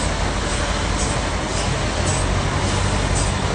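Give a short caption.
Sawmill bandsaw machinery running steadily.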